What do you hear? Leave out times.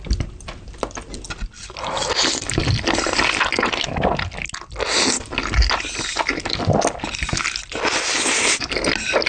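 Close-miked eating of creamy, saucy ramen noodles: irregular wet slurps, sticky chewing and smacking mouth sounds.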